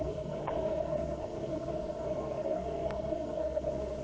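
Cessna 172 on final approach, its engine and propeller droning steadily at a distance, with two faint clicks.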